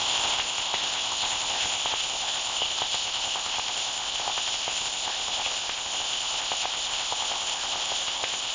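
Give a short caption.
Steady, loud crackling hiss that keeps on without a break, with most of its energy in the high register.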